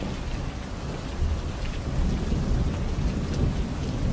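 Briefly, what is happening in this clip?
Steady rain hiss with patches of low rumble, and sharp clicks and taps scattered irregularly throughout.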